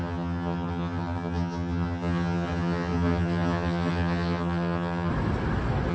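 Steady outdoor background noise, heaviest in the low range and even throughout, with faint voices mixed in.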